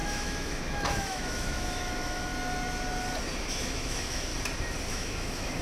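A 1.5-ton walkie electric pallet truck moves under load, its electric drive whining steadily over a constant rumble. About a second in there is a click and the whine dips slightly in pitch. It cuts off abruptly about three and a half seconds in.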